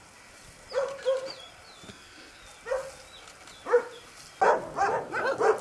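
Shelter dogs barking: a few single barks at first, then from about four and a half seconds in many dogs barking together.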